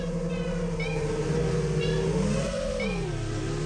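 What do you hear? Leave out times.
FPV acro quadcopter's brushless motors and propellers whining, the pitch wavering up and down with the throttle through turns and loops.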